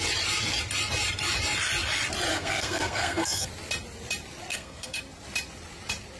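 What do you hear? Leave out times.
A hand file rasping back and forth over a cast aluminium pan handle.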